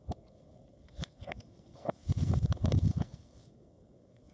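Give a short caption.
Silicone pop-it fidget toy having its bubbles pressed through one after another: a long run of soft, irregular pops.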